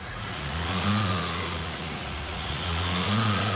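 Nissan Navara 2.5-litre engine revved twice from idle, the pitch rising and falling back each time, heard from inside the cab.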